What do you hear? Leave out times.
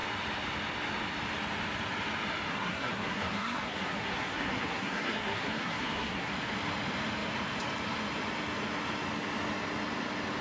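Challenger MT755E rubber-tracked tractor working under load, pulling a Lachaud cultivator through ploughed soil.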